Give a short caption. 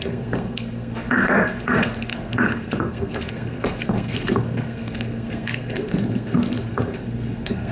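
Hands handling a quadcopter's frame, battery strap and cables on a tabletop: scattered clicks, knocks and rubbing.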